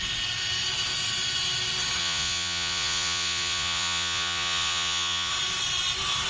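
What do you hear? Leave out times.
Whine of the electric track-drive motors and gearboxes of two remote-control toy excavators running at full speed.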